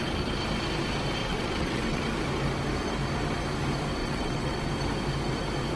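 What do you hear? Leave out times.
PF A 2900 jumbo roll paper slitting rewinder running steadily, with a hum and several high steady whine tones over a hiss of machine noise.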